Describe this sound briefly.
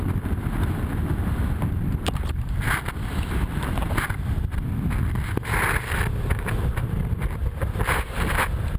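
Wind buffeting the microphone of an action camera on a kiteboard racing across choppy water, a steady rumble.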